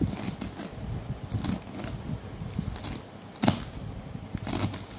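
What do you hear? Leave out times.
Kitchen knife slicing through a bunch of fresh spinach on a cutting board: an irregular run of crisp, crunchy cuts, with a few sharper knocks where the blade strikes the board.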